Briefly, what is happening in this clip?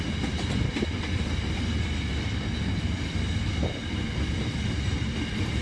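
Loaded coal wagons of a long freight train rolling past: a steady rumble with occasional wheel clicks over the rail joints and a steady high-pitched whine.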